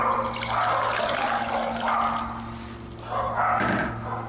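Warm herbal infusion being poured through a fine mesh strainer into a glass mug, splashing as the mug fills. The pouring comes in two goes, the second shorter.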